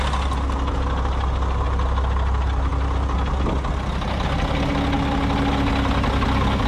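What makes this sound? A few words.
truck engine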